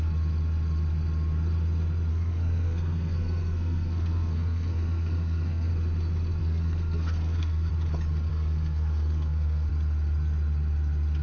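Tractor diesel engine running steadily under way, a constant low drone heard from inside the cab.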